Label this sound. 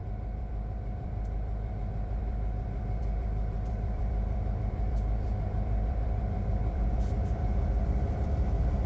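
diesel locomotive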